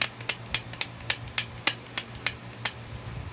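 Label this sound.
toy hairbrush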